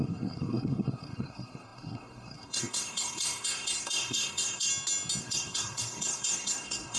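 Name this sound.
crossing bell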